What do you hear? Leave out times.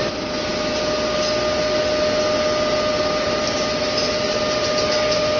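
Siemens Symbia S SPECT gamma camera's gantry drive moving its two detector heads round the ring: a steady mechanical hum with a constant high tone over a hiss.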